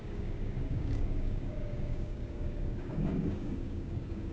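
Berlin S-Bahn electric train running on the rails, heard from the driver's cab: a steady low rumble with a faint steady whine, a short click about a second in and a heavier thud about three seconds in.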